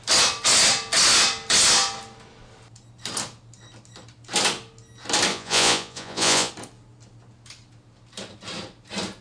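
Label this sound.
power wrench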